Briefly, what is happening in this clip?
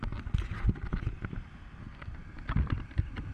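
Rumbling wind and handling noise on a GoPro's microphone, with repeated knocks and thumps as the wearer climbs a wooden obstacle wall.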